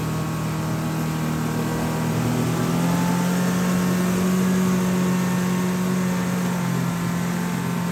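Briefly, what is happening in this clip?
Motor vehicle engine running steadily.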